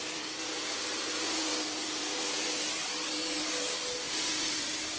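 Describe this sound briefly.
Handheld 'Volkodav' cold fog (ULV) generator running steadily, its blower motor giving an even whine and rush as it blows out insecticide fog.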